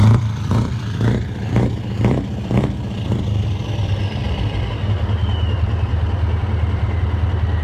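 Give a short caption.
Scania R580's V8 diesel heard through its side-exit exhaust pipes.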